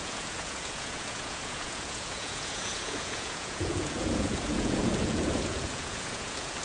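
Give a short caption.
Steady rain ambience.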